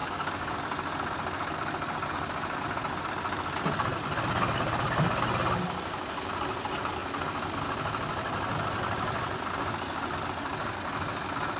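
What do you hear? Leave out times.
Swaraj tractor's diesel engine running steadily at low revs.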